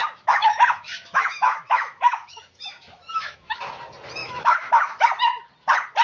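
Dogs barking in quick, repeated high-pitched bursts, with a brief lull a little past the middle.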